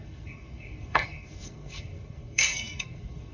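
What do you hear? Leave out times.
Kitchen utensils knocking against dishes.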